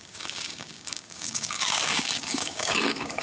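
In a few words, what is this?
eating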